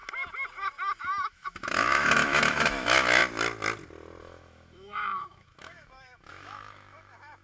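People shouting and yelling over a quad (ATV) engine. The loudest stretch is from about two to four seconds in, when the engine and voices rise together, then both fade.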